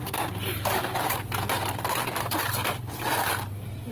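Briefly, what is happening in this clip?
Cardboard-and-plastic blister packs of die-cast toy cars crinkling, scraping and clacking as they are flipped through and pushed along metal peg hooks, a dense run of irregular crackles and clicks. A steady low hum sits underneath.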